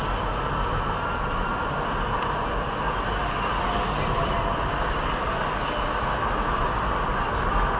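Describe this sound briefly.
Steady road and engine noise inside a moving car's cabin: a low, even rumble with tyre hiss.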